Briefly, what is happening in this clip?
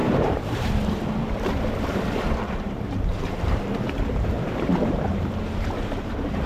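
Small waves washing onto a rocky shore.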